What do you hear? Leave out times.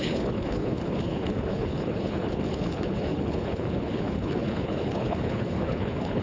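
Steady rush of wind over the microphone of a handlebar-mounted camera on a moving road bike.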